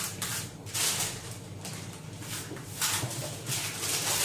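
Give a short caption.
Baking paper rustling in irregular bursts as it is lifted, folded over and pressed around a meatloaf being rolled up by hand.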